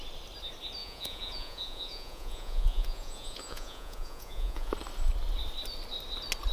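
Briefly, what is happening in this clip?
Small birds chirping in short, repeated high calls over a low, gusting rumble of wind on the microphone, with light clicks of a plastic knife and fork on a wooden cutting board as a sausage is sliced.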